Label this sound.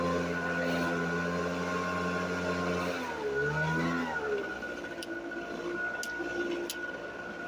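leaf blower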